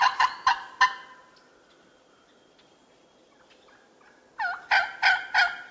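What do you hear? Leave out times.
Wild turkeys gobbling.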